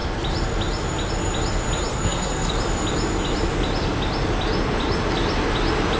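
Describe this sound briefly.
Diesel railcar engines running at a station.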